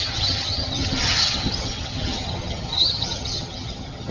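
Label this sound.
bird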